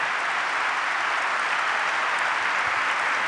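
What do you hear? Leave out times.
A hall audience applauding steadily.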